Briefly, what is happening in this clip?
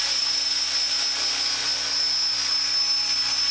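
Align T-Rex 600 ESP electric RC helicopter: a steady high-pitched motor whine over rotor noise while it hovers, sets down and lifts off.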